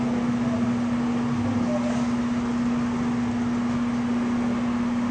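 A steady, unchanging hum: one constant low tone over an even hiss, with no breaks or strokes.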